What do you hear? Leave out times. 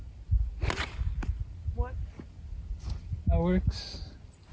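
A golf club striking a golf ball in a full swing off the fairway.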